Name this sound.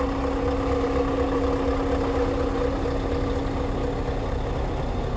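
truck engine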